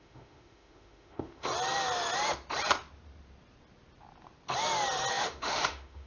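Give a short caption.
DeWalt 18V cordless drill boring pilot holes into wood.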